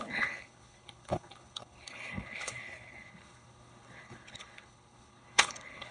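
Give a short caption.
Scattered metallic clicks and knocks of a 9mm AR-15 being taken apart by hand, its New Frontier lower and PSA upper receivers and takedown pins handled.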